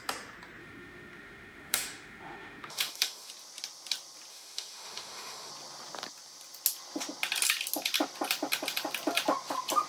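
Screwdriver clicking and scraping on screws in the plastic chassis of an iRobot Roomba 960. There are scattered clicks at first, then a quick, even run of clicks over the last few seconds.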